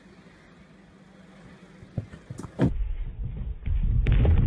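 Fairly quiet for the first three seconds or so. Then, after a sharp knock, a loud low rumble with thuds begins: a horse cantering in to a jump and taking off, with a louder clatter just before the end.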